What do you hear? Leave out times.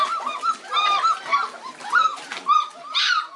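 A litter of four-and-a-half-week-old Dutch Shepherd puppies crying and whining together in their bath water.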